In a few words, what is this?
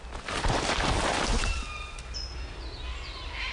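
fall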